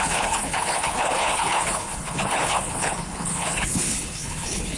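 Loose wheat straw rustling as it is tipped out of a cloth sheet onto a pile and the sheet is shaken and dragged, in irregular bursts that die down after about four seconds.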